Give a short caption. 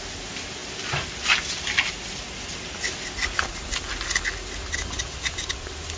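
Knife blade scoring the bark of a freshly scraped Ceylon cinnamon stem, marking it into sections so the bark can be peeled off.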